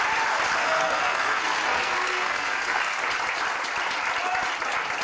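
Theatre audience applauding steadily at the end of a sung number.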